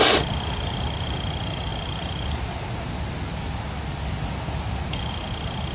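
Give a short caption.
Woodland ambience.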